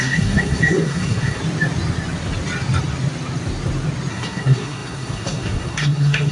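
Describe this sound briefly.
Street traffic noise: a steady low rumble of engines.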